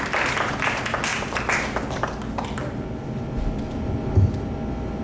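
Audience applauding for about three seconds, the clapping thinning out and stopping. About four seconds in there is a single low thump.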